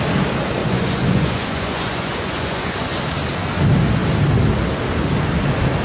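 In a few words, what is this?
thunderstorm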